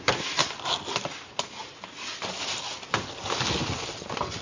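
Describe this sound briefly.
Garlic sizzling faintly in hot oil in a cast-iron skillet, with scattered sharp clicks and knocks throughout.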